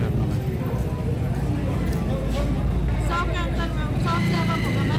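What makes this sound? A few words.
voices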